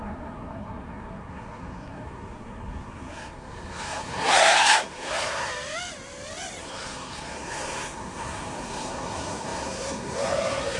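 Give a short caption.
FPV racing quadcopter's motors and propellers whining as it flies back in close, the pitch swooping up and down with the throttle.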